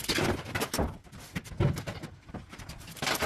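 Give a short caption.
Many irregular thuds and knocks of furniture and household junk being moved, dropped and thrown about while a room is cleared out.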